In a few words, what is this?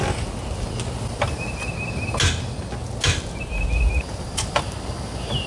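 floor jack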